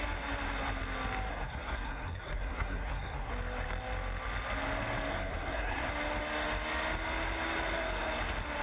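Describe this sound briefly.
Race car engine heard onboard at speed on a short oval.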